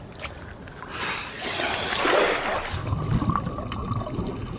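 A rushing noise that swells about a second in and dies away about two seconds later, over a low rumble.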